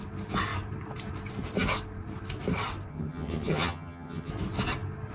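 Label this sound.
knife chopping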